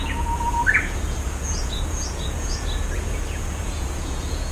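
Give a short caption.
Scattered short chirps and calls from small birds, some quick falling notes and a couple of brief trills, over a steady high hiss and low background rumble.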